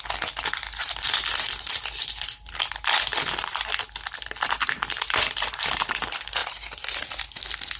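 Foil wrapper of a Pokémon card booster pack crinkling and tearing as it is opened by hand, with two sharper, louder crackles about two and a half and five seconds in.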